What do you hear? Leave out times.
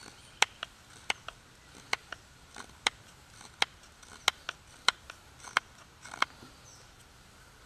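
Knife carving notches into a wooden stick.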